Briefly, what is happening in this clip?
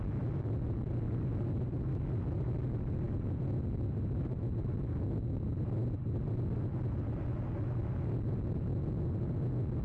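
A steady, loud, low rumbling noise with no separate events.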